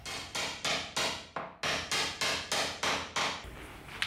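About a dozen quick hammer blows in a steady rhythm, roughly four a second, stopping a little after three seconds in.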